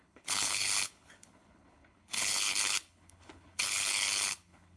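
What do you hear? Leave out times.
MIG welder tack welding small steel tabs onto a steel chassis rail.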